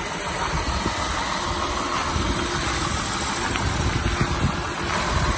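Porsche Macan S Diesel's 3.0-litre V6 diesel engine idling steadily, under a gusty low rumble.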